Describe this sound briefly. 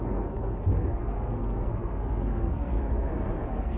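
Steady low outdoor background rumble.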